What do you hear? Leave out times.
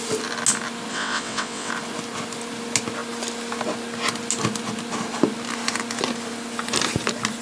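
Scattered plastic clicks and knocks as a TomTom GPS unit is handled and pressed into its mount, over a steady faint electrical hum.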